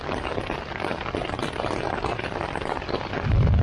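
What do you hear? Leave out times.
Raindrops pattering on the tent fabric of a Jack Wolfskin Exolite one-person tent, heard from inside, growing denser and louder as the edge of a storm arrives.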